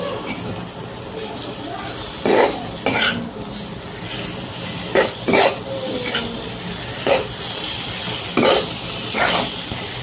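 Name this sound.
frying food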